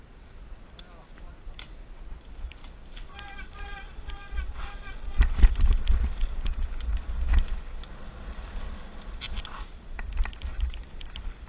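Mountain bike ridden downhill on a dirt trail, heard from a camera on the rider: wind on the microphone and the bike rattling and rumbling over the ground. The sound gets much louder from about five seconds in as speed picks up. A brief high-pitched sound comes about three to five seconds in.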